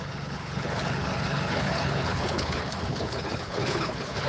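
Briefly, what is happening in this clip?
Gas-engined golf cart driving along, its small engine running steadily with a low hum.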